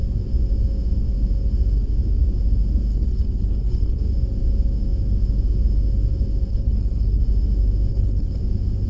ferry Stockholm-Helsinki, contact
2nd deck of the ferry, a cabin. 4 channels recording: convebtional and contact mics
15 October 2017, 22:50